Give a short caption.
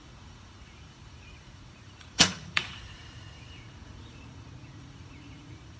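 Recurve bow shot: a sharp snap as the string is released.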